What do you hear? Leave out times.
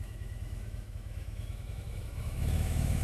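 Motorcycle engine heard from the rider's seat.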